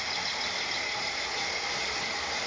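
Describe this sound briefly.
2006 Cummins ISB 5.9-litre EGR inline-six turbodiesel running steadily on an engine test stand.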